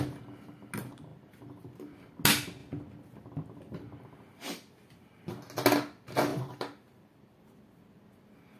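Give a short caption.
Metal and wooden parts of a Norinco Type 56 AK rifle knocking and clicking as the rifle is handled and parts are fitted back onto it on a table.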